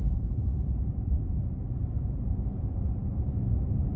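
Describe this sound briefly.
Steady low rumble of tyre and engine noise from inside the cab of a vehicle driving on a paved road.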